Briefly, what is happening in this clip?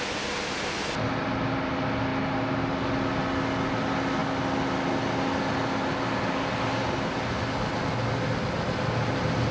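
Steady running noise of harvest machinery, a grain truck and combines. For the first two-thirds it is a steady rushing noise.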